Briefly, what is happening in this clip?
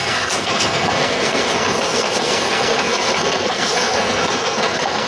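GE diesel-electric freight locomotives, a class 33 (U20C) leading two class 35s (U15C), running past close by.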